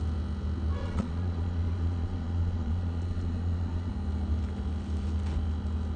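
Steady low background hum, with a few brief crisp rustles as folded cloth suits and their plastic wrappers are handled.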